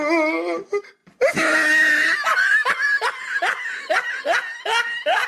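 A person laughing loudly: a long wavering laugh, a brief pause, then a run of laughter in short bursts about two to three a second.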